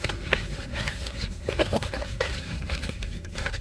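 Hands rubbing turmeric and salt into scored whole hilsa fish: a run of soft, irregular handling noises and small clicks.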